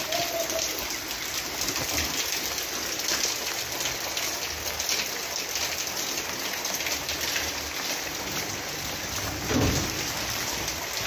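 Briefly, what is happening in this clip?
Steady rain falling.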